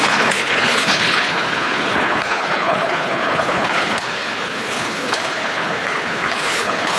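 Ice hockey play in a large rink: skates scraping on the ice, with sharp clicks and knocks of sticks and puck and voices echoing in the hall. Near the end a referee's whistle sounds one long steady note, stopping play.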